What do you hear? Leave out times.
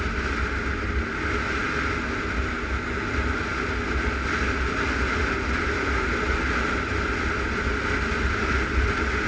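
ATV engine running steadily under way on the trail, with a constant rush of wind and road noise.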